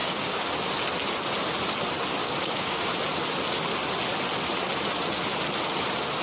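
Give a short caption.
Steady rain falling, an even hiss of drops with no thunder.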